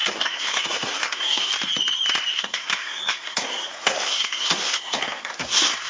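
Consumer fireworks going off: a rapid, irregular string of pops and crackles, with a louder bang a little past three and a half seconds in, over a wavering high whistle that comes and goes.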